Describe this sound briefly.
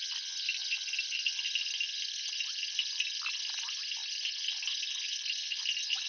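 Night chorus of calling insects and frogs: a steady shrill trilling with dense, quick clicking and plinking calls throughout.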